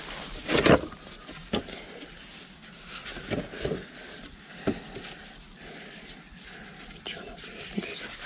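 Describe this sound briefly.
Scattered knocks, clicks and scrapes of plywood ramp parts being handled and fitted together, with brief murmured voices between them.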